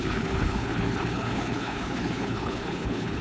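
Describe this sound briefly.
Case IH JX100 tractor's diesel engine running steadily as it drags a rear-mounted levelling blade over dry dirt.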